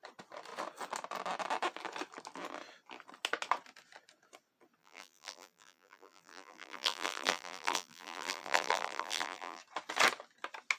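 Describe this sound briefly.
Cardboard and plastic toy packaging of a Beyblade single pack being handled and torn open: scattered clicks and crinkles.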